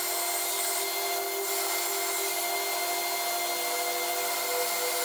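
Belt grinder running with a steel sword tang held against the belt on the flat platen, tapering the tang: a steady grinding noise over the machine's steady whine.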